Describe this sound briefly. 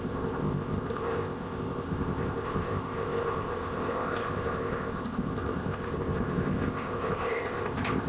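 Veteran Sherman S electric unicycle's hub motor whining at a steady pitch while riding, over a low rumble of wind and tyre noise.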